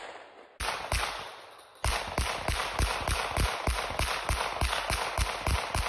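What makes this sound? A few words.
gunfire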